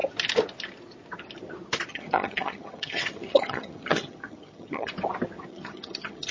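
Diesel fuel trickling from a plastic jerry can's spout into an engine fuel filter housing, with small irregular drips and splashes: the housing being filled part way with diesel before the new filter element goes in.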